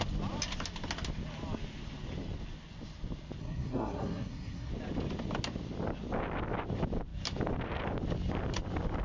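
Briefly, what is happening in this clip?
Jeep Wrangler engine working at low speed as it crawls up a rock ledge, with scattered sharp knocks and crunches of tyres on rock and gravel, and wind on the microphone.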